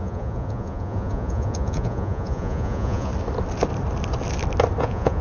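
Small plastic clicks and taps as fingers fit an LED bulb into its socket and press the glove box light housing back into the hard plastic trim, scattered and more frequent in the second half.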